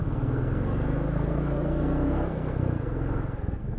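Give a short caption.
Motorcycle engine running while riding, heard from on the bike.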